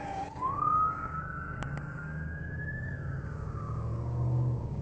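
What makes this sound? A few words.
siren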